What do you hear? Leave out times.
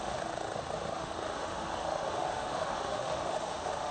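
Eurocopter EC135 air ambulance helicopter lifting off and climbing away: a loud, steady sound of its turbines and rotor.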